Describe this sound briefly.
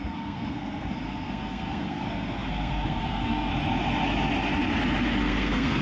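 Rewa–Itwari Express train arriving at a station platform.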